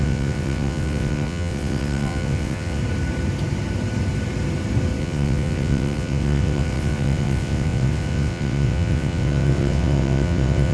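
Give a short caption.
Boeing 737 cabin noise over the wing while taxiing: a steady low rumble from the jet engines at taxi power.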